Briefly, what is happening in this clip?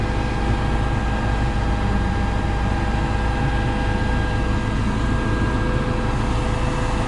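Zoomlion 70-metre truck-mounted concrete pump running its engine and boom hydraulics while the boom is being folded.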